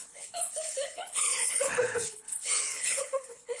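Two young women laughing and giggling in short, broken fits while play-wrestling.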